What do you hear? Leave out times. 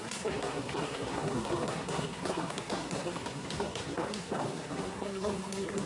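An audience improvising a wordless sound piece: many hands and feet tapping, clicking and thumping in a dense, irregular patter.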